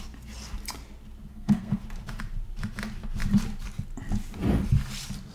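Plastic connector and sleeved cable of a power-supply lead being handled on a desk: irregular small clicks and taps, with the loudest knock about five seconds in.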